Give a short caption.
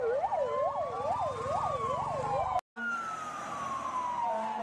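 Fire engine sirens.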